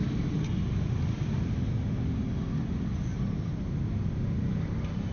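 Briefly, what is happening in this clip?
Steady roadside traffic noise, with engines running past, strongest in the low range.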